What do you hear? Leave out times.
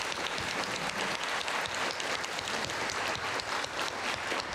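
Audience applauding: many people clapping together in a dense, even stream of claps.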